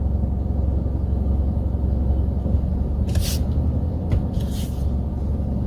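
Steady low rumble of a car's engine and tyres heard from inside the cabin while driving. Two short hissing sounds come near the middle.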